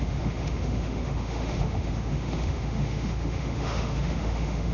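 Steady low rumble of wind on the microphone, with water noise from a slow-moving boat.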